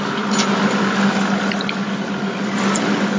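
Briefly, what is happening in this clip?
Boat's outboard motor idling with a steady hum, water lapping against the aluminium hull, and a few light knocks.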